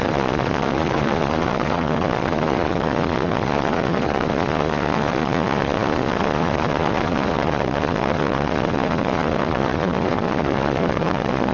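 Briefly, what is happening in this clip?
Steady wind rushing over a handlebar-mounted camera's microphone on a moving motorcycle, with the 1991 Suzuki GSX750F Katana's inline-four engine running underneath at a steady cruise.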